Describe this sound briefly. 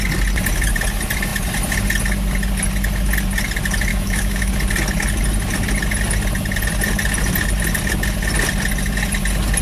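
Car driving on a gravel road, heard from inside the cabin: a steady low engine and road rumble, with tyres crackling and rattling over the loose gravel.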